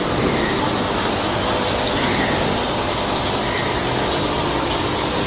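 Water running steadily in an aquaponics system, flowing through the gravel grow beds.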